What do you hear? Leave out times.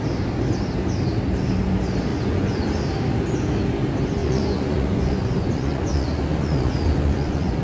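Birds chirping in the trees over a steady low rumble.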